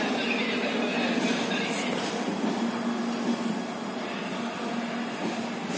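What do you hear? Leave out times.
Express passenger train running through a station without stopping: a steady rumble of coach wheels on the rails.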